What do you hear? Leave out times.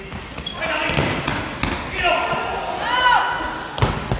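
Handball game in an echoing sports hall: voices calling across the court.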